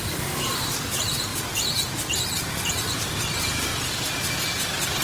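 Street traffic: a steady rumble of passing motorbikes and cars, with a few short high chirps over it.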